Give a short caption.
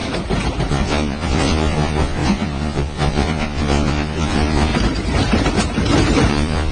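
A continuous low rumble with dense rattling and clattering as an earthquake shakes the room, its furniture and fittings.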